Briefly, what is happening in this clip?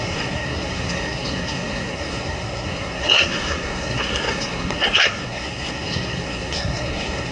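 Blue-and-gold macaw giving short harsh squawks.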